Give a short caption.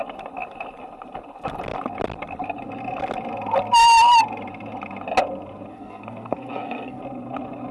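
Bicycle ride heard from a handlebar-mounted camera: steady rattling and rolling noise broken by many small clicks and knocks.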